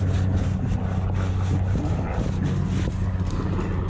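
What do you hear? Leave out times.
A towel being rubbed and wiped over the fabric tube of an inflatable boat, with short scuffs and knocks.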